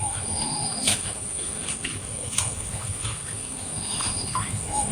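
A bird calling faintly: a short rising-and-falling call about half a second in, repeated near the end, with a few soft clicks in between.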